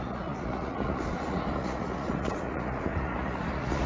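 Steady, quiet outdoor background rumble with a couple of faint ticks.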